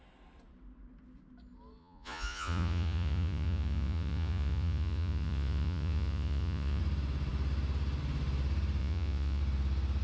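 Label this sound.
motorcycle engine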